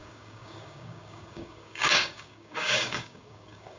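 Kitchen knife cutting a green bell pepper on a plastic cutting board. A sharp knock of the blade on the board comes about two seconds in, followed shortly by a scraping sound about half a second long as the knife is drawn through the pepper.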